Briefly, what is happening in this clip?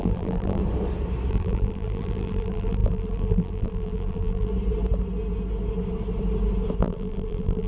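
Wind rushing over the microphone of a handlebar-mounted action camera on a road bike sprinting at about 35 mph, with tyre and road rumble.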